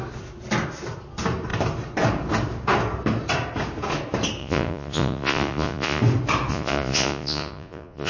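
Old hand tin snips cutting through a corrugated metal roofing panel: a quick series of sharp metal snips and crunches, about three a second.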